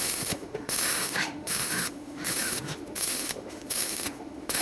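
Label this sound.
arc welder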